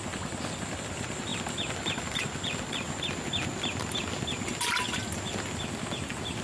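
A caught fish drops with a splash and a short metallic clink into an aluminium pot of water about five seconds in. Under it, faint short high chirps repeat about three times a second, an animal calling from the wet field.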